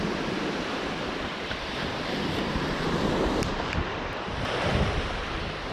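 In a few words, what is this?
waves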